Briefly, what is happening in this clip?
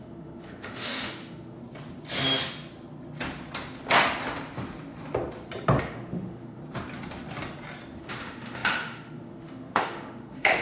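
Installation work on a plastic wall dispenser: short runs of a cordless drill driving screws, among many sharp knocks and clatters of the plastic housing and cover being handled and fitted, over a steady low hum.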